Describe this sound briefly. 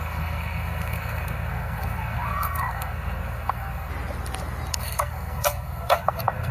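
Small hatchet striking a tin can.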